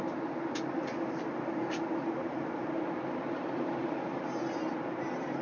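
Airliner cabin noise during the climb after takeoff: a steady drone of jet engines and airflow heard from inside the cabin. Two faint clicks come about one and two seconds in.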